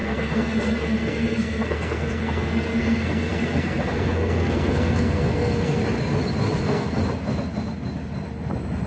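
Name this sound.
passenger train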